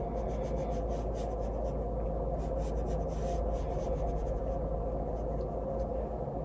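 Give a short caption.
Watercolor paintbrush stroking paint onto laser-cut birch plywood: soft, faint scratchy brushing over a steady low hum, with an occasional faint tick.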